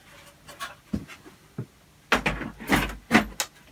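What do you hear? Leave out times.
Hard plastic parts being handled: irregular knocks, clicks and rubbing as the 3D-printed R2-D2 dome is worked on and fitted onto the body ring.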